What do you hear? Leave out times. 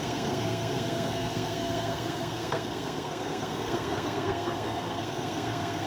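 Diesel excavator engines running steadily while the machines work in deep mud.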